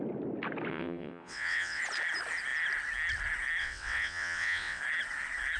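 Raucous toad calling: a steady run of duck-like quacks, about three a second, starting about one and a half seconds in.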